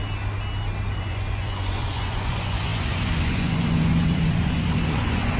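Diesel locomotives of an approaching train heard from a distance: a low, steady engine drone whose note grows stronger a few seconds in.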